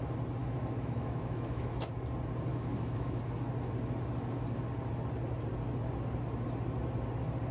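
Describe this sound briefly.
A loud, steady low mechanical hum holding one unchanging pitch, with a few faint clicks.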